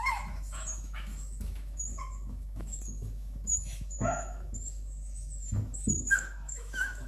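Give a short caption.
Puppies yipping, squealing and play-growling as they wrestle with a bigger dog, in short scattered bursts, with a few soft thumps of bodies on the floor.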